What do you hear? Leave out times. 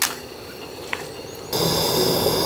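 A stainless steel kettle heating on a gas stove burner.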